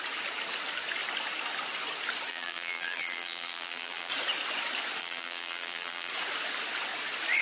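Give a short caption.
Egg-coated potato and corned-beef patties deep-frying in oil in a wok: a steady sizzle. Short bird chirps come now and then.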